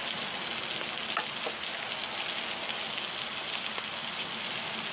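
Steady crackling and hissing from a campfire and food cooking over it, with scattered small pops and one sharp click about a second in.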